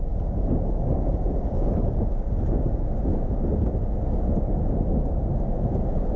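Wind buffeting the microphone: a loud, constant low rumble. Near the end a short sound with a falling pitch cuts through it.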